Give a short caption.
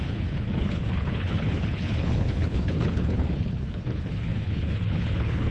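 Jack Rabbit wooden roller coaster at full speed, heard from the rider's seat: heavy wind buffeting the microphone over a continuous low rumble and rattle of the train running on the wooden track.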